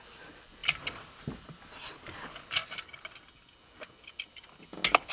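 Scattered light plastic clicks and taps as a gauge is pressed and seated into a plastic A-pillar gauge pod, with a quick run of clicks near the end.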